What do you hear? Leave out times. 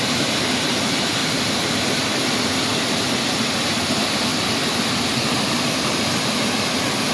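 Waterfall rushing steadily as white water pours through a rock cleft and over ledges into a pool, an even, unbroken roar of water.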